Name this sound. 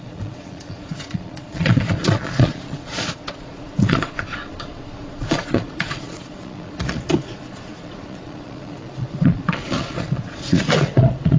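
plastic bag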